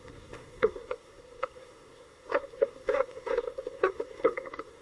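Irregular light clicks and rattles of a bread maker's plastic casing parts being handled and pushed into place, sparse at first and busier in the second half, with the sharpest clicks about four seconds in.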